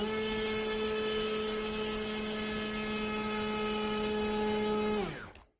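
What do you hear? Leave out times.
Electric model-airplane motor and propeller run up to full throttle for a maximum static thrust test.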